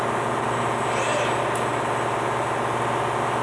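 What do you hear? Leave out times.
Industrial painting robot and part shuttle running in a spray booth.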